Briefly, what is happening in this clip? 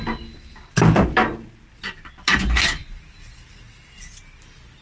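Hammer blows on a steel rod driving the old wooden handle out of a rusty hatchet head clamped in a bench vise.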